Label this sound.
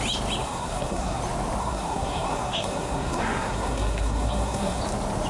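finch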